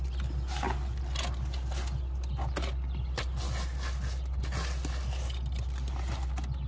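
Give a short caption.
Hand-plastering.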